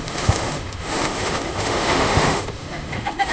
playground sounds, munich, lela
Munich, Germany, 17 November 2010, ~14:00